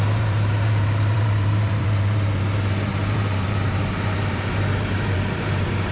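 Tractor engine running steadily at a constant speed, a deep even drone.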